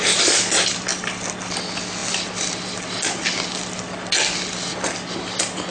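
Close-miked mouth sounds of eating thin noodles in spicy sea snail salad: slurping and wet chewing with many short clicks and smacks, thickest about half a second in.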